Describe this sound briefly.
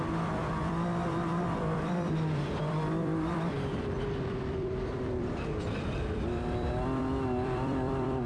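Honda Ridgeline Baja race truck's engine running hard at high speed, heard from inside the open cab. Its note rises and falls several times over a constant low rumble.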